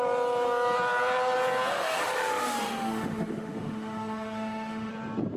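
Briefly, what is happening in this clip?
Racing sidecar outfits' engines screaming at high revs as they pass.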